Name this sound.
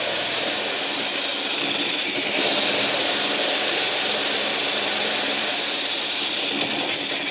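power tool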